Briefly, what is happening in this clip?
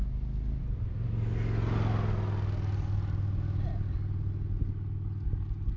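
A motor vehicle's engine rumbling steadily, with a vehicle passing on the road.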